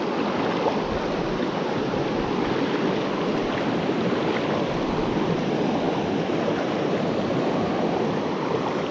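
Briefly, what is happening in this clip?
Steady rushing of river water over a small waterfall, an even, unbroken hiss.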